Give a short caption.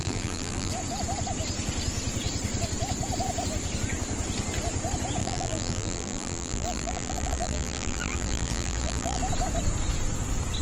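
Rural field ambience: a steady high drone of insects, with scattered small bird chirps.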